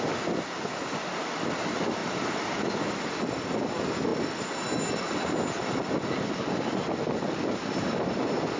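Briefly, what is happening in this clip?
Train rolling along the track, heard from a carriage window.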